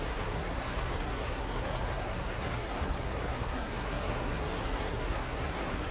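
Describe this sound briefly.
Rocky forest stream rushing over boulders in small cascades: a steady, loud rush of water with a strong low rumble.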